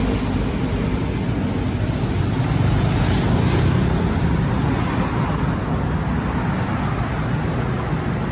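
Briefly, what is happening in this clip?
Road traffic on a city street.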